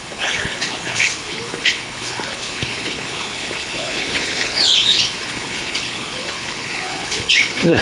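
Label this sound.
voices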